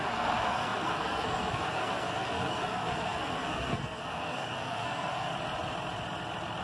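John Deere 6150R tractor's six-cylinder diesel engine idling steadily, a little quieter from about halfway through.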